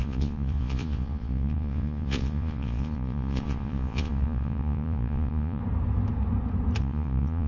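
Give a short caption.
A steady low mechanical drone, with scattered light clicks and rustles from gloved hands handling wires and plug-in connectors on an HVAC control board.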